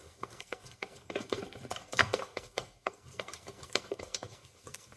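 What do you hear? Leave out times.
A metal spoon stirring thick cake batter in a plastic mixing bowl, with rapid clicking and scraping against the bowl's sides.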